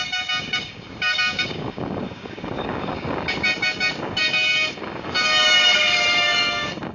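A vehicle horn honking in four short blasts, then one long blast of about a second and a half, over the steady rumble of a vehicle driving on a mountain road.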